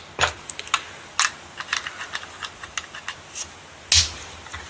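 Irregular small plastic clicks and taps from handling an Opel Astra G key fob, with one louder snap about four seconds in.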